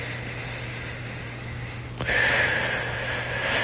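Mostly near silence, then a faint breath drawn in starting about two seconds in, just before speaking.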